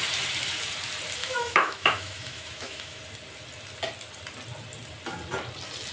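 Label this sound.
frying food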